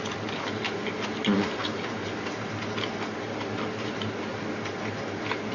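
Someone chewing a mouthful of fried rice: faint, irregular small clicks and smacks from the mouth, now and then a light touch of the spoon.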